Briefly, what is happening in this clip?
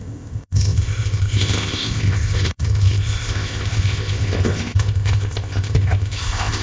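Milk-soaked baguette slices frying in butter in a nonstick pan.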